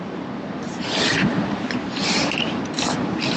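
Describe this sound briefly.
Water splashing and sloshing in short bursts, with a few sharp clicks: a hooked fish thrashing at the surface close to the bank as it is brought to the landing net.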